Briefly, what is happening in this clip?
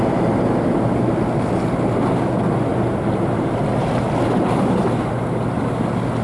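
Steady low drone of a passing ship's engines, with wind noise on the microphone and a few brief louder puffs.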